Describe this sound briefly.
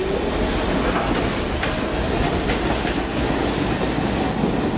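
Pullman Standard R46 subway train pulling out of the station and running away along the track, wheels clattering over the rail joints.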